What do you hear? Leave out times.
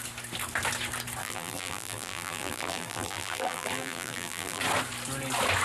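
Wet slaps, knocks and splashes of cod being handled, cut and split on a wet wooden splitting table, in many short irregular strikes.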